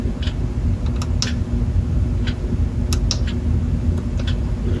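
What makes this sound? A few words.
clicks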